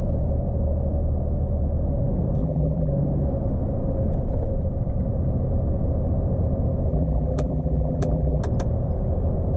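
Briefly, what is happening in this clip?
The 10.8-litre diesel engine of a loaded DAF XF 106 truck running at motorway cruise, heard from inside the cab with tyre and road noise.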